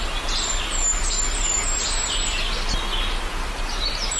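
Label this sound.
nature ambience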